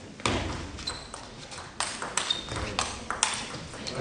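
Table tennis rally: the celluloid-type ball clicking sharply off the players' bats and the table, in a quick string of hits starting about half a second in.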